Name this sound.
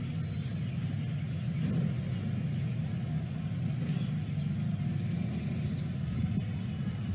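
rumble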